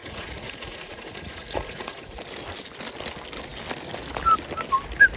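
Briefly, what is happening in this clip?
Footsteps and stroller wheels crunching on a gravel driveway.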